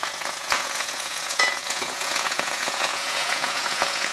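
Wet, freshly washed bok choy sizzling in hot oil in a cast iron skillet, a steady crackling hiss with occasional sharp pops and clicks as water on the leaves hits the oil.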